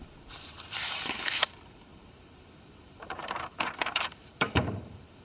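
Sheets of paper rustling as a stack is handled and shuffled on a desk, in two spells of about a second each, followed by a few light knocks and taps.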